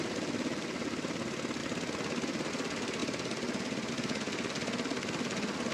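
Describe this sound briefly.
UH-60 Black Hawk helicopter on the ground with its twin turboshaft engines running and its main and tail rotors turning: a loud, steady, rapid beating of the rotor blades over engine noise.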